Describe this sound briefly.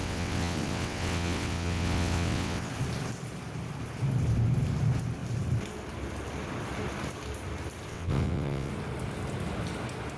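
Thunderstorm: steady rain with thunder rumbling in several long, low rolls.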